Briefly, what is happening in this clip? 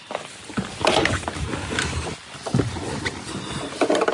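Someone climbing into a Porsche 924's driver's seat: rustling of clothing against the seat.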